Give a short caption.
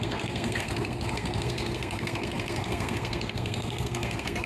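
Two-wheel power tiller's engine running steadily with a fast mechanical clatter as it works through flooded paddy mud.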